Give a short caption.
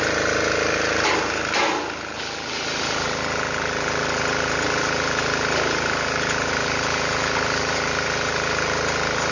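Small single-cylinder diesel engine on a mobile hollow-block making machine running steadily.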